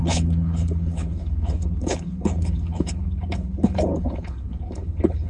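Baby zebu calf suckling milk from a bottle: wet sucking and smacking clicks, two or three a second at an uneven pace, over a steady low rumble.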